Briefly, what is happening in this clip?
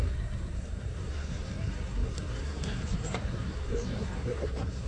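Steady low rumble of a Tata Sumo's engine and its tyres on a rough gravel mountain track, heard from inside the cabin.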